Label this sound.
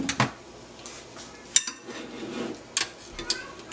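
faucet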